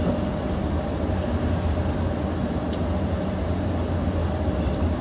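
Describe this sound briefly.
A steady low droning hum runs throughout. Over it come scattered short wet clicks and smacks of chewing and of fingers working rice and curry on a metal plate.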